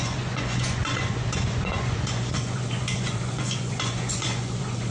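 A kitchen utensil clinking and scraping against cookware in quick, irregular taps, most of them in the first half. A low steady hum runs underneath.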